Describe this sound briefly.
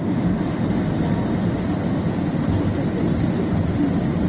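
Heavy lorry's diesel engine running with a steady low rumble as the articulated rig creeps across a snow-covered roundabout, struggling on the slippery surface under the snow.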